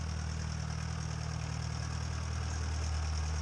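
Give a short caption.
1939 Allis-Chalmers B tractor's four-cylinder engine running steadily as the tractor is driven, growing louder as it draws near.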